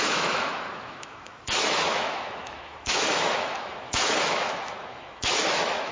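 Mauser C96 'broomhandle' pistol fired five times, a shot every second or so, each sharp crack followed by a long echo dying away.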